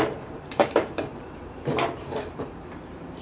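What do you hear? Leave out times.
Pliers and metal parts of an old timing relay clinking and knocking in four short bursts of clatter.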